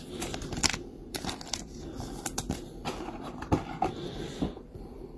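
A stack of stiff Topps Chrome baseball cards being handled and flipped through by hand: cards sliding and snapping against each other in a string of light, irregular clicks and scrapes.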